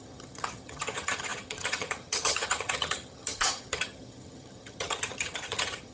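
Typing on a computer keyboard: two runs of quick keystrokes with a short pause between them, and one sharper key strike in the middle.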